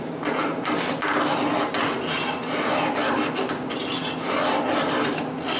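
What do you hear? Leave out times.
A fresh round chainsaw file rasping across the cutter teeth of a Stihl saw chain held in a vise.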